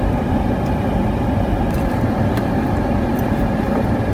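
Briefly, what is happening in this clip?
Cabin noise of a four-wheel drive crawling over a rough bush track in four-wheel drive: a steady low rumble of engine and tyres, with a few faint clicks.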